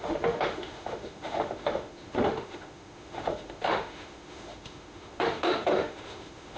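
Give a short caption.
Irregular clicks and knocks of hands fitting the fuel module, its gasket and retaining nut into a motorcycle fuel tank, coming in short clusters of sharp taps.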